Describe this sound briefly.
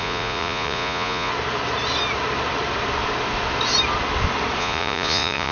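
Young kittens mewing.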